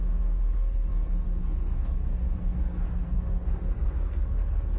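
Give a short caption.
Wind buffeting the microphone with a heavy, fluctuating low rumble on the open deck of a moving ferry, over the ship's steady hum.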